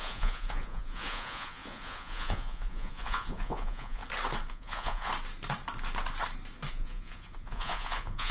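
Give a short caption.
Upper Deck hockey card foil packs being torn open and their wrappers crinkled in the hands, with scattered clicks as the cards are handled. The crackling comes in bouts.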